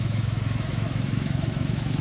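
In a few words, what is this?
vehicle engine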